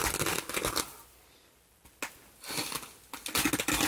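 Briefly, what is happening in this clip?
Packaging material being handled.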